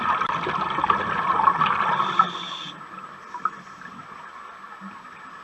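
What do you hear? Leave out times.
Underwater scuba breathing.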